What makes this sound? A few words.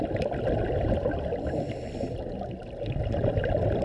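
underwater water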